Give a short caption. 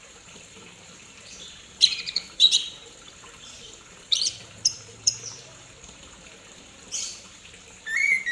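Caged chestnut-capped thrush (anis kembang) singing.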